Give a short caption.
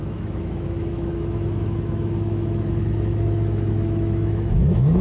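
Nissan Altima engine idling steadily through a makeshift aluminium duct-elbow exhaust extension taped onto the tailpipe.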